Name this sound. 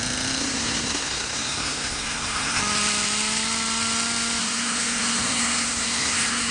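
nitro engine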